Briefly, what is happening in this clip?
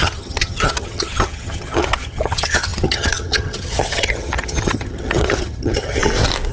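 Crushed ice being bitten and chewed close to a clip-on microphone: dense, irregular crunching and crackling.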